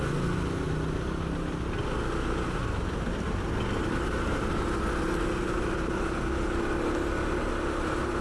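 Motor vehicle engine running steadily, with road noise.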